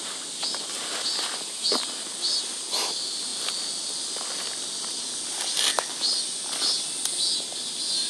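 Outdoor insect calling: a steady high-pitched drone with short chirps repeating about twice a second, in two runs. Footsteps brushing through grass and weeds can be heard with it.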